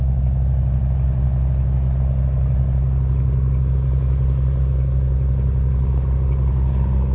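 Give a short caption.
An engine running steadily at constant speed: a low, even drone whose pitch does not change.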